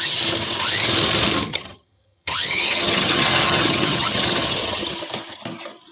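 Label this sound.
sewing machine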